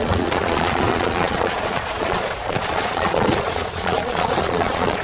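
River water running and sloshing, a steady rushing noise, with indistinct voices in the background.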